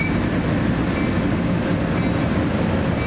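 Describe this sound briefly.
NJ Transit passenger coaches rolling past close by, their wheels running over the rails with a steady, loud rumble.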